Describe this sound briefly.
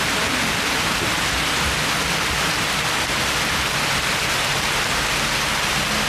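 Steady rain falling, an even hiss.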